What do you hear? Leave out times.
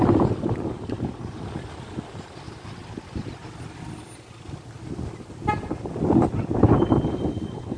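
Street traffic on a busy town street: car engines running and passing.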